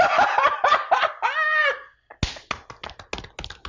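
Channel intro sting: a short vocal phrase ending in a held, drawn-out note, then after a brief gap a sudden thud followed by a run of quick, irregular clicks and taps.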